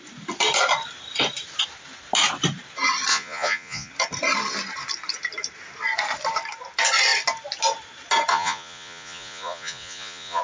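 Metal spoon and steel ladle clinking and scraping against metal pots, a pressure cooker and plates while rice and curry are served: a string of irregular clinks and taps, some ringing briefly.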